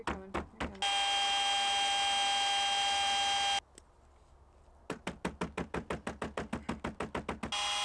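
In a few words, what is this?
power tool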